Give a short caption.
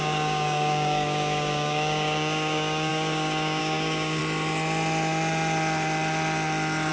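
Tanaka 34 cc two-stroke brush cutter engine running at high revs.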